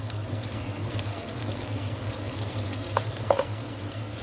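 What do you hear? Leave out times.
Rice sizzling in hot oil in a non-stick kadai as it is stirred with a spatula.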